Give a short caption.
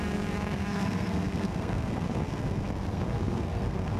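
DJI Phantom 2 quadcopter's electric motors and propellers running in flight, a steady loud buzz picked up by its own onboard camera, with the pitch wavering slightly as it manoeuvres.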